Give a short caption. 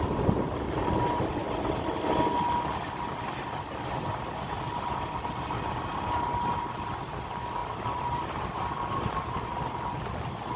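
Passenger train running, heard from on board: a steady rolling noise.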